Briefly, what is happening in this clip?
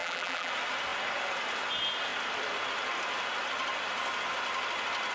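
Automatic drilling and chamfering machine running under cutting coolant: a steady mechanical whir.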